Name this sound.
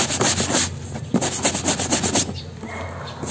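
scrub brush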